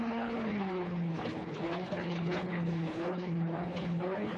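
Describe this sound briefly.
Rallycross car engine running hard.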